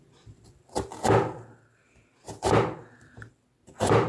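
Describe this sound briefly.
Stainless steel cleaver cutting down through an onion and striking a plastic chopping board.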